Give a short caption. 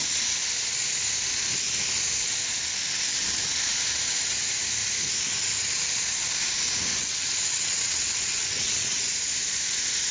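Gravity-feed paint spray gun with a 1.4 mm nozzle, hissing steadily as compressed air atomises a coat of wet-on-wet primer onto a car door.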